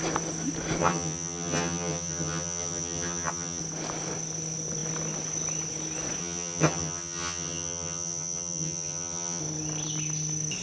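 A steady, high-pitched insect chorus, with scattered footsteps and a faint low hum that cuts off near the end.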